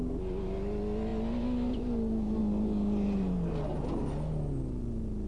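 Rally car driving past: its engine note wavers as it revs, then drops steeply as it goes by, with a rush of tyre and road noise as it passes.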